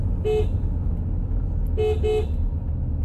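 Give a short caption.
Road vehicle running with a steady low rumble of engine and road noise.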